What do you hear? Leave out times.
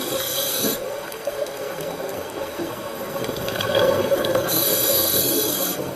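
Scuba diver breathing through a regulator underwater.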